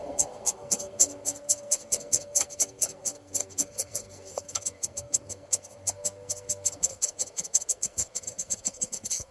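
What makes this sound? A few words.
marker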